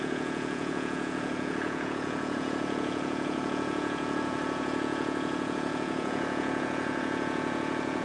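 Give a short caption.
Kubota compact tractor's diesel engine running steadily.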